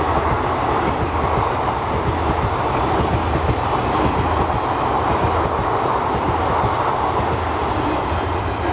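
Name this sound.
diesel train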